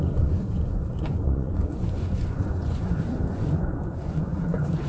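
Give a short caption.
A van's engine and tyres running at driving speed, heard from inside the cabin as a steady low rumble.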